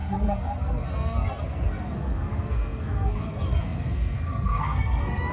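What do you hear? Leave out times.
Cars drifting and doing burnouts on asphalt: engines running hard at high revs over a steady rumble, with tires skidding and squealing.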